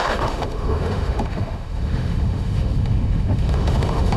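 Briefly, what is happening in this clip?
Wind buffeting the camera microphone.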